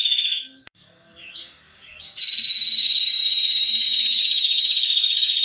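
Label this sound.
tailorbird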